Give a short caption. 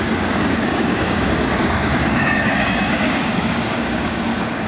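Freight train's intermodal cars rolling past at speed: a loud, steady rush of steel wheels on rail with a constant hum underneath.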